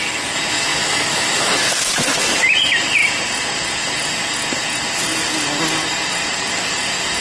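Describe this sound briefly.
Steady insect chirring outdoors.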